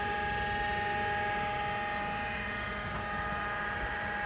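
A motor running steadily: a constant whine of several steady tones over a low rumble.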